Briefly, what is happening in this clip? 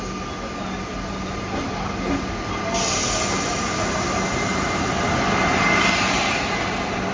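SSR P-class diesel-electric locomotives and maintenance wagons rolling slowly past on the rails, engines running with a steady low hum.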